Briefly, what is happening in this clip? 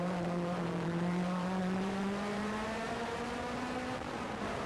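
BMW M3 race car's four-cylinder engine running hard, its pitch climbing and falling again and again as it accelerates, changes gear and slows for bends.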